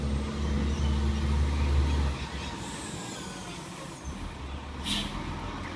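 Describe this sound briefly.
Diesel garbage truck running as it drives up.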